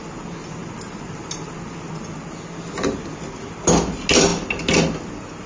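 Kitchen utensils and pots being handled: a few sharp clinks and knocks over a faint steady background, starting about two and a half seconds in, the loudest about three and a half seconds in.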